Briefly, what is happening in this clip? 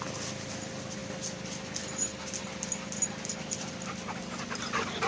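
A dog panting hard from running after a thrown ball.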